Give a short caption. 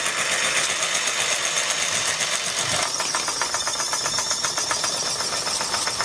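Small electric motor driving the screw-spindle tipping ram of a 1:32 scale Krampe Halfpipe trailer model, running with a steady high buzzing whir as it raises the tipper body.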